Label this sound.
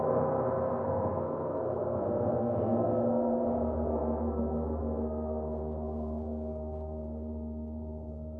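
gong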